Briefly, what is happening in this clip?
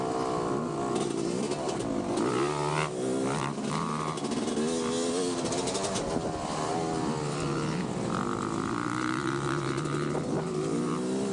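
Several motocross bikes running on the track at once, their engines revving up and dropping off over and over in overlapping rising and falling pitches.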